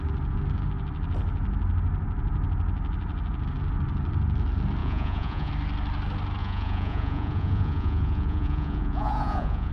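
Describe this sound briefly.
Droning stage soundscape.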